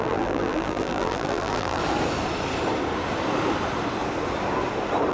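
Three Kawasaki T-4 jet trainers flying in formation, their turbofan engines making a steady, loud jet noise.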